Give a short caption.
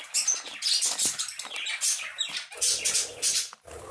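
Small pet parrots bickering: rapid flurries of short, harsh chirps and squawks, coming in repeated bursts.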